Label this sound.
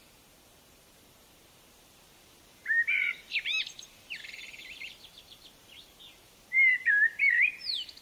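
bird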